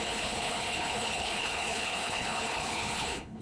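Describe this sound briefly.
Cordless drill boring a 13/64-inch hole through a 3D-printed plastic part.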